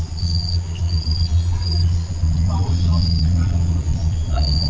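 Insect chirping in the forest: short, high chirps repeated about once a second, over a steady low rumble.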